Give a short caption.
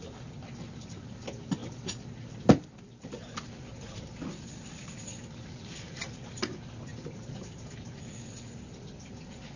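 Knife and a whole olive flounder being handled on a cutting board while filleting: scattered sharp knocks and wet slaps as the blade taps the board and the fish is turned over and pressed down.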